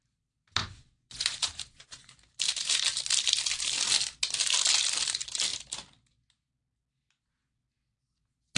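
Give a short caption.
Foil wrapper of a baseball card pack crinkling and being torn open by hand. It starts with a short click and scattered crackles.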